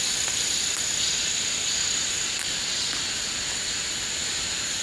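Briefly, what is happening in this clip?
Outdoor insect chorus: a steady, high-pitched trill that keeps to one pitch and breaks off briefly now and then, with a few faint clicks scattered through it.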